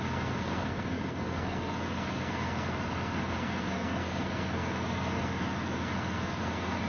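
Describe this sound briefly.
Ferry's diesel engine running steadily, a constant drone with a steady hum, heard on board.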